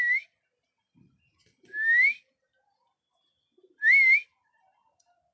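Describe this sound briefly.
Two sharp clicks.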